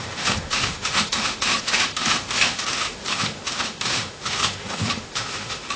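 Plastic LEGO Technic gears and parts clicking as the forklift model's boom mechanism is turned by hand at its top knob: a fast, irregular run of light clicks.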